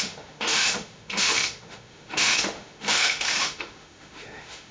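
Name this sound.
ratchet wrench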